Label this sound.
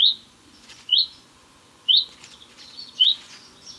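bird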